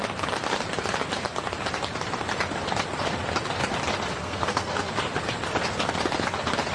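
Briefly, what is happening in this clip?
Heavy rain falling on the tent fabric, heard from inside the tent as a steady, dense hiss of many fine drop hits.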